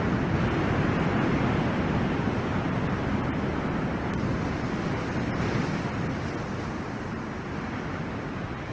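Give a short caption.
Surf breaking and washing onto the beach, with wind buffeting the microphone.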